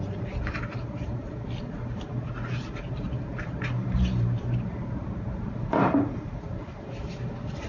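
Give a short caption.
Pastry brush rasping and dabbing over a thin, crinkly yufka pastry sheet as oil is spread on it, in short scattered strokes.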